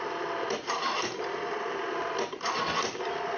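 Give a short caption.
Western Electric 500 rotary dial being turned and returning, its clicks heard over the amplified phone line, as a number is dialed.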